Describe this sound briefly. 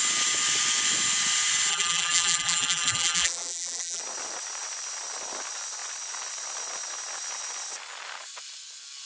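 Brushed-motor 20 V cordless drill boring through steel with a 13 mm high-speed-steel bit: a steady motor whine with the bit grinding into the metal.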